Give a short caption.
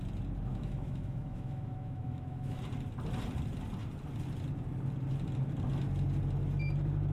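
A small city bus heard from inside the cabin while under way: its engine and road rumble are steady and low, and the engine note swells and eases with the bus's speed, dipping briefly a few times.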